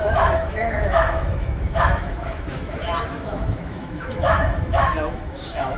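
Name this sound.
dog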